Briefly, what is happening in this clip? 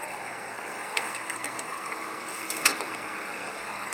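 Steady rush of river current along a concrete wall. A sturgeon splashes at the surface.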